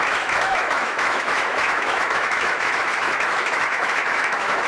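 Audience applause: loud, steady clapping from a roomful of listeners.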